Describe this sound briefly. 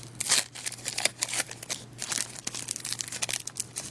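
A 2011 Panini Playbook football card pack's wrapper crinkling as it is torn open by hand.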